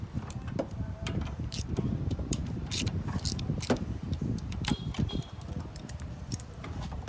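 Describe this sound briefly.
Hand ratchet wrench clicking as fasteners on a car's AC condenser are undone.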